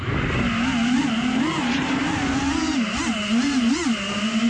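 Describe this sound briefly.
FPV quadcopter's four brushless motors on 4.9-inch props whining.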